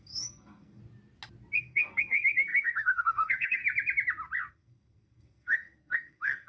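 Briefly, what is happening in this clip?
White-rumped shama (murai batu) giving its besetan.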